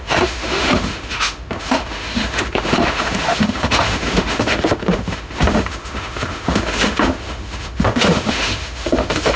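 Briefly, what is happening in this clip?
Cardboard boxes being shifted and opened by hand, with a box cutter slitting the packing tape: irregular knocks, scrapes and rustles of cardboard.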